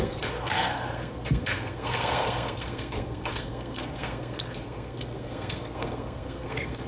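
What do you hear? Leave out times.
Plates and utensils knocking and clinking on a table during a meal.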